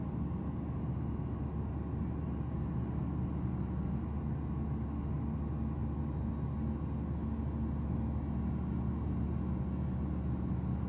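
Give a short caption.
Steady drone of a Boeing 737-800's CFM56 jet engines and airflow, heard inside the passenger cabin in flight: a deep rumble with a few faint steady whines above it.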